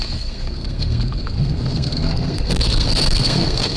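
Road and wind noise inside a moving car, picked up by a dash cam's microphone, with a steady high whine. About three seconds in there is a cluster of knocks and rattles as the dash camera is jolted loose in a collision.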